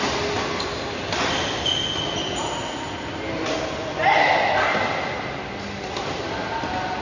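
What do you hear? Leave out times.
Badminton rallies in an echoing sports hall: sharp cracks of rackets striking the shuttlecock, close and from neighbouring courts, with short high squeaks of shoes on the court. Players' voices run underneath.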